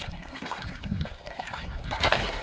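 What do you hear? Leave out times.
Water splashing and sloshing in irregular bursts over a constant low rumble, with two louder surges.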